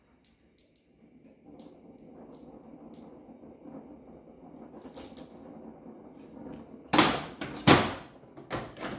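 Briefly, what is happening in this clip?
Oxyfuel torch being readied and lit to heat a steel cutter for hardening.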